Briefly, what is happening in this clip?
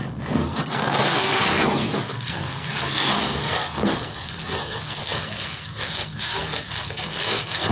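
Suds-filled sponges squeezed by hand: a wet, crackling squish of foam and soapy water.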